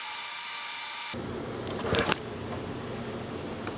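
A steady hum and hiss, hissier for the first second or so, with one brief rustle of the scanner and tripod being handled about two seconds in.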